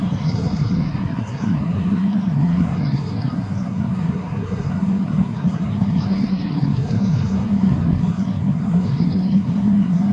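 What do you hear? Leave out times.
Steady low rumble outdoors.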